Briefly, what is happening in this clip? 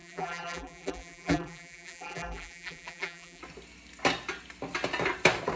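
Irregular knocks, clicks and clatter of hands working at a kitchen microwave, with scraping between the sharper knocks.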